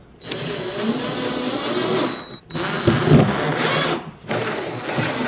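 Cordless drill running in three bursts of about two seconds each with short pauses between, driving screws into the acrylic-covered wooden frame.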